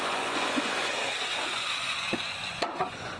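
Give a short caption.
Corded electric jigsaw cutting through wooden boards.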